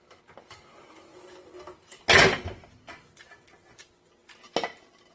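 A dull thud, with a short splat, as a plateful of mashed banana drops off the plate into a stand mixer's steel bowl about two seconds in, with faint spatula scraping before it and a single sharp click near the end.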